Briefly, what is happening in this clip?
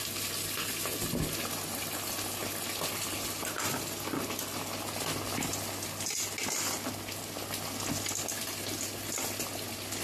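Cooking in a pot: fish frying in oil with a steady sizzle, and a pot of vegetables boiling.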